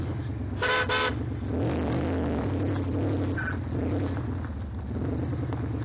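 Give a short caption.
Dodge Ram 1500 pickup's engine idling steadily.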